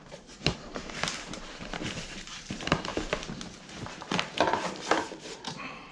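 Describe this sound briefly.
Packaging being handled: irregular rustling with scattered clicks and taps.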